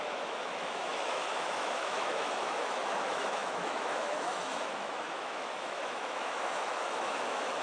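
Steady rushing of sea surf on the coast.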